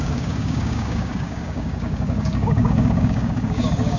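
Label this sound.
truck engine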